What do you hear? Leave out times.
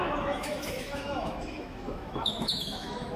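Futsal ball being kicked and bouncing on a plastic-tile court, a few sharp thuds echoing in a large hall, with shoes squeaking on the court and players calling out.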